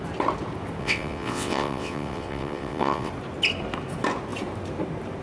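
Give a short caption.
Tennis ball being hit back and forth on a hard court: sharp pops of a racket striking the ball mixed with ball bounces. A few faint knocks come early.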